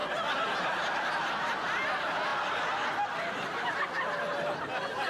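Studio audience laughing, a steady wave of many voices laughing together.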